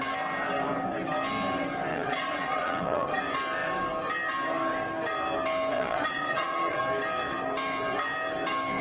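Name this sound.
church bell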